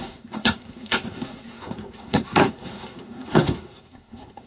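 Cardboard shipping box being opened by hand, its flaps and packing pulled at, with several sharp knocks and crackles of the cardboard. The two loudest come about two and a half and three and a half seconds in.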